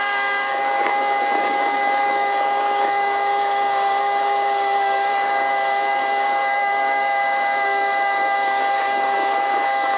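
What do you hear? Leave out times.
Long-tail boat's engine running under way, played back sped up so its drone is high and whiny.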